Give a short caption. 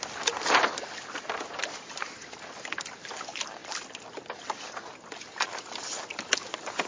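Water sloshing and splashing against the hull of a Hobie Adventure Island sailing kayak under way, swelling and fading unevenly, with scattered small clicks and knocks.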